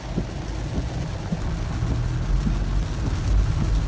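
Inside a car driving through heavy rain: a steady low rumble of engine and tyres on the wet road, with a hiss of rain, growing slightly louder.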